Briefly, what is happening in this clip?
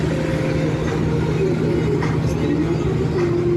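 Minibus engine running steadily under way, heard from inside the cab as a constant low hum.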